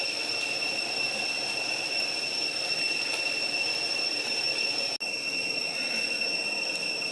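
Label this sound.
insect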